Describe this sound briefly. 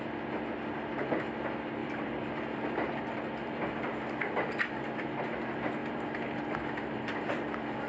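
Diesel railcar of the Echigo Tokimeki 'Setsugekka' resort train running at speed, heard from inside: a steady engine and running hum with scattered clicks of the wheels over the rail.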